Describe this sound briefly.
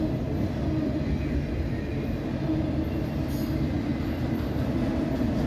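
Freight train of autorack cars rolling past at steady speed: a continuous rumble of steel wheels on rail, with a few short high-pitched wheel squeals.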